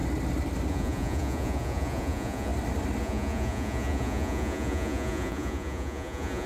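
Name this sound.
car engine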